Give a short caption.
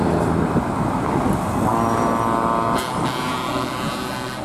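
Heavy lorries with open exhaust pipes driving past one after another, their diesel engines loud as they pull away.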